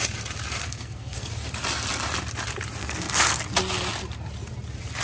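Plastic grape bags rustling and crinkling in a string of short rustles as bunches of table grapes are packed into them by hand, over a steady low hum.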